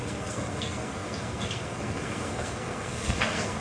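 Cannoli shell deep-frying in hot oil: a faint steady sizzle with scattered small crackles. A light knock comes a little past three seconds in.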